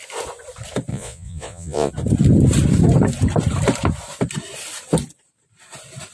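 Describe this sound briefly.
Sea water slapping and sloshing against the hull of a small fishing boat in irregular bursts.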